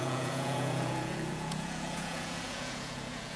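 A motor vehicle engine running with a steady low hum that grows a little fainter in the second half.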